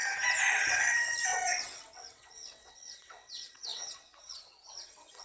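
A rooster crows once, loudly, for under two seconds, ending in a falling note. Short, high, downward-sliding chirps from a small bird repeat about two or three times a second throughout.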